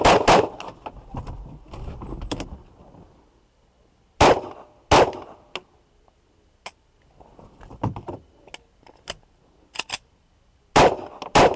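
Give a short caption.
Glock pistol fired from inside a car out through the open window: about a dozen loud shots in pairs and quick strings.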